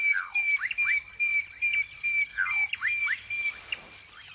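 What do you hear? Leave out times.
Savanna ambience: an insect chirping in a steady rapid pulse.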